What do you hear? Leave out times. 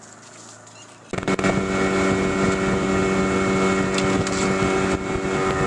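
A small boat's motor running steadily at a constant pitch.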